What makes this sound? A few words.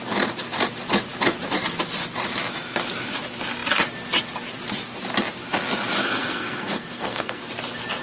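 knife scraping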